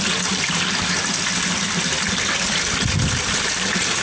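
Water trickling steadily into a garden koi pond, under a faint steady low hum. A short low thump about three seconds in.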